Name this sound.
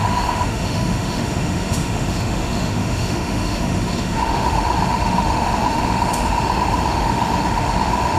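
idling vehicle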